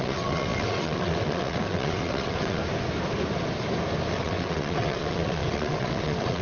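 Biomass sawdust burner firing: a loud, steady rushing noise of the burner running, with no change in level.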